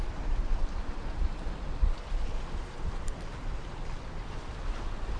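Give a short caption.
Strong wind buffeting the microphone: a loud low rumble that rises and falls in gusts, with a fainter hiss above it.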